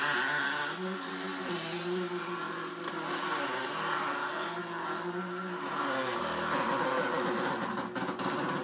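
AMZCHEF two-speed horizontal masticating slow juicer running on its slow speed, its motor and auger crushing beetroot pieces with a steady mechanical drone that turns rougher about five and a half seconds in. The owner doubts the slow speed is strong enough for hard produce.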